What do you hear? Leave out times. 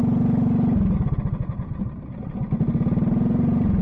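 Kart engine running steadily under power, heard from the driver's helmet camera.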